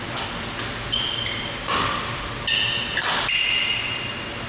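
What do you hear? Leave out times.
Badminton rally.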